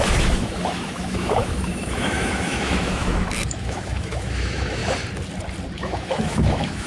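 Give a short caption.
Gentle water lapping at the shoreline with light wind noise, broken by a few soft knocks and rustles of handling.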